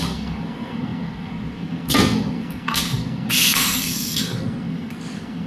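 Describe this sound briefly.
Blower wheel welding machine at work.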